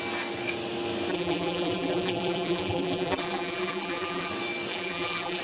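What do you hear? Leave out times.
Table saw running with a steady whine while its blade cuts through plywood.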